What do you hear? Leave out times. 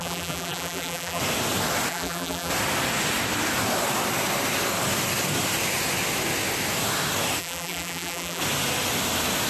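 Self-serve car wash high-pressure wand spraying water onto a pickup truck's body panels.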